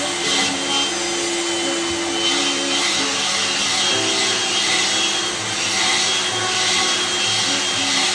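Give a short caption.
Vacuum cleaners running steadily across three clips.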